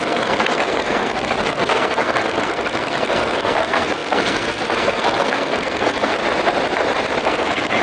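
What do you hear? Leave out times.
Wagons of a long metre-gauge mixed freight train rolling past below: a steady rumble of steel wheels on rail with a few scattered clicks.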